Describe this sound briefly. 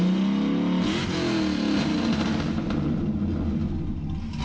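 Dodge Challenger Hellcat's 6.2-liter Hemi V8.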